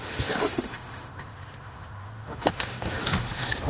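Handling noise from pressing an aluminium pedal cover with a rubber back onto a car's gas pedal: a rustle about half a second in, then a few sharp light clicks near the end, over a low steady background rumble.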